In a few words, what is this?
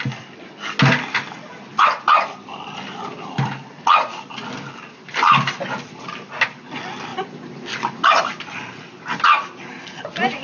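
dog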